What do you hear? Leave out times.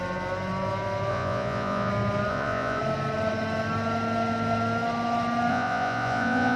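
Revolt electric motorcycle's drive motor whining as the rear wheel spins free on the centre stand, a blend of several tones that climb slowly and steadily in pitch as the speed builds from about 30 to over 60 km/h.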